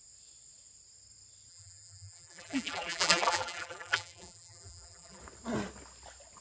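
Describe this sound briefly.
Steady high-pitched drone of insects.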